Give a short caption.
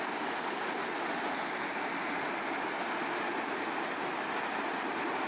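Water pouring over a concrete dam spillway and churning as white water in the chute below: a loud, steady rush.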